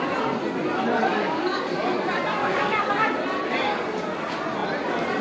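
A crowd's overlapping chatter: many people talking at once, with no single voice standing out.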